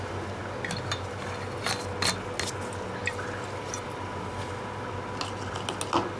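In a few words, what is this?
liquid pouring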